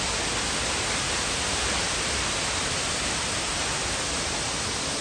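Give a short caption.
Victoria Falls pouring down.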